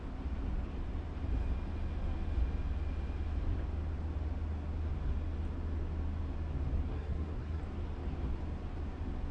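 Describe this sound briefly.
Osaka Monorail straddle-beam train running along its elevated guideway, heard from inside the front cab. Its rubber tyres make a steady low rumble on the concrete beam, with faint whining tones that come and go.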